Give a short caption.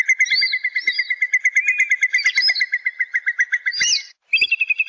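Lure-call recording of curlews (gajahan) played loud and looped.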